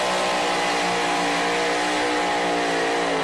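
Supercharged engine of a two-wheel-drive pulling truck running at high revs under load while it drags the sled down the track. The pitch wavers slightly and dips briefly near the end before picking back up.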